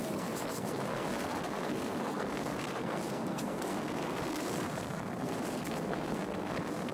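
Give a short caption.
A train rolling directly over a microphone set between the rails.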